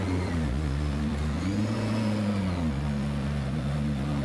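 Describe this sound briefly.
McLaren P1's 3.8-litre twin-turbo V8 running at low speed.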